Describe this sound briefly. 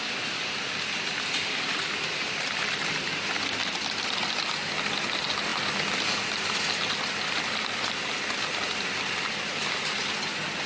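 Puffed-snack production line with a twin-screw food extruder running: a steady mechanical din of motors and conveyors.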